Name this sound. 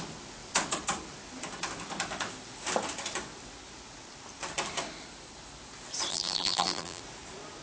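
paper scratching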